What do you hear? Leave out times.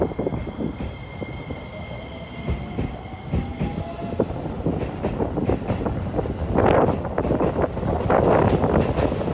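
A Keisei 3000-series electric commuter train pulls out, its motor whine rising in pitch as it speeds up, with wheels clacking over the rail joints. After an abrupt drop in level, another Keisei commuter train runs in with a high whine that slowly falls in pitch as it brakes.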